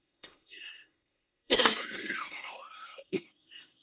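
A woman coughing and clearing her throat, in one bout lasting about a second and a half, starting a little before halfway.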